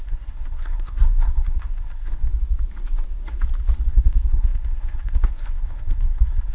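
Typing on a computer keyboard: a quick, uneven run of keystroke clicks, over a steady low hum.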